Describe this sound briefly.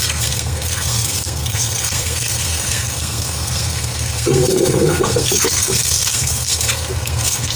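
Tap water running into a stainless steel pot in a sink, splashing as hands rub and scrub soaked spiny sea cucumbers under the stream, with a few light knocks against the pot.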